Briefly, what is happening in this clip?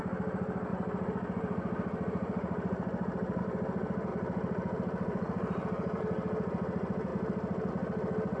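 Small boat engine running steadily at an even speed, with a fast regular pulse, as a narrow wooden boat motors up a channel.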